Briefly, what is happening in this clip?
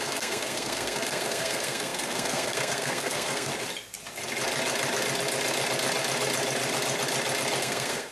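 Keller-51 electric sewing machine stitching a seam in coated fabric with a fast, even run of needle strokes.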